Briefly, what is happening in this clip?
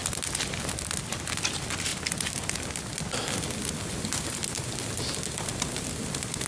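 Campfire of split kindling crackling and popping as it catches, over a low rumble.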